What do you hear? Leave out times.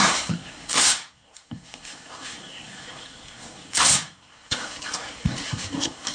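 Workbench assembly sounds.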